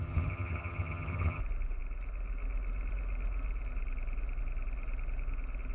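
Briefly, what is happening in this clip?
Motorcycle engine heard through a bike-mounted camera.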